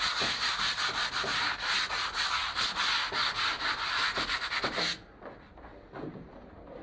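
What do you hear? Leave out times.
Hand sanding of a board painted in black eggshell with a sanding pad.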